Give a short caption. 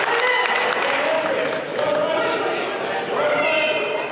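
Basketballs bouncing on a hardwood gym floor during a youth basketball game, mixed with frequent shouts from players and spectators, all with the echo of a large gymnasium.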